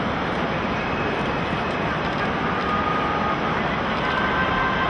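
Steady crowd noise of a baseball stadium: a constant murmur and hubbub from a large audience in the stands.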